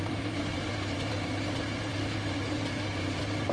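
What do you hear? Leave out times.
Belt-driven wood lathe running with a steady hum while a bowl blank spins.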